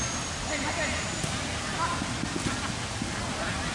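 Outdoor football-pitch ambience: faint shouts of players over a steady low background rumble, with one sharp thud about two seconds in.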